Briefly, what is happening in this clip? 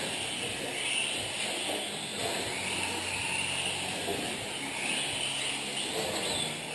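Electric four-wheel-drive short-course RC trucks racing together on a clay track. Their motors and drivetrains whine, rising and falling in pitch as they speed up and slow down, over a steady low rumble.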